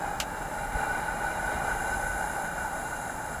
breathing into mic
air, human